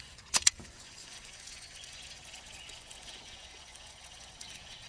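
Two sharp knocks in quick succession about half a second in, then a steady low rumble of outdoor noise around a kayak on open water.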